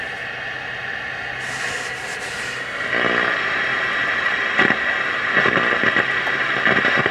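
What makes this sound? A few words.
television speaker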